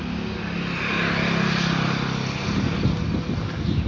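A motor vehicle driving past on the road, its engine hum and tyre noise swelling to a peak about one and a half seconds in and then fading. Scattered knocks and rustles follow near the end.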